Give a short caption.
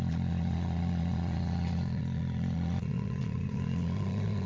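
Sport side-by-side UTV engine running loudly, mostly steady.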